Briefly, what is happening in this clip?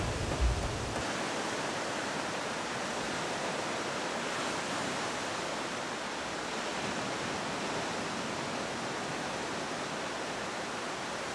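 Ocean surf breaking and washing on a beach, a steady rushing noise.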